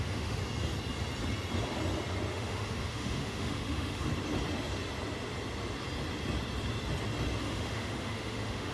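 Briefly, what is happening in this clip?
Venice Simplon-Orient-Express passenger coaches rolling past on steel rails: a steady rumble of wheels on track with a faint high whine from the wheels.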